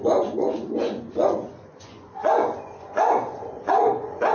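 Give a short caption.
Shelter dogs barking in runs of sharp barks with short quiet gaps between them.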